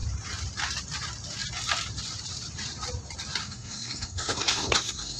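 Irregular light tapping and rustling of monkeys moving on loose wooden planks, with a cluster of sharper taps about four and a half seconds in.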